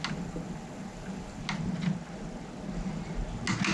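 Light plastic clicks of a screwdriver levering at the reset-switch cover on a Sinclair QL case: a faint tick at about a quarter second, another at under two seconds, then two sharper clicks close together near the end.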